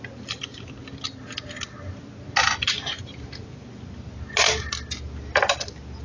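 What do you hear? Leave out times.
Small plastic toy-train parts, metal wheels and a screwdriver being handled and set down on a hard tabletop: scattered clicks and knocks.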